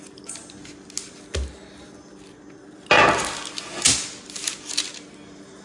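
A parchment-lined metal baking sheet handled on a granite countertop: a soft thump, then a sharp clatter a little past two and a half seconds in with paper rustling after it, and a few lighter knocks.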